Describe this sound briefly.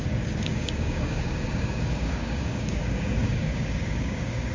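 Steady low outdoor background rumble.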